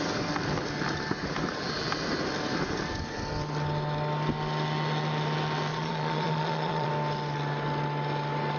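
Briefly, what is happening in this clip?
Polaris snowmobile engine running at a steady speed while towing a sled over snow, heard from the sled behind it under a constant rushing hiss.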